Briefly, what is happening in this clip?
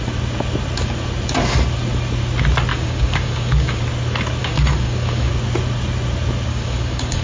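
Computer keyboard keys tapped irregularly, single taps and short runs of clicks.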